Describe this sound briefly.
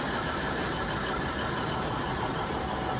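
V/Line VLocity diesel railcar set departing below.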